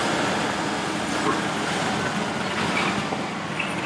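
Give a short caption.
Hitachi ZX870 excavator's diesel engine running steadily under load as it swings and digs.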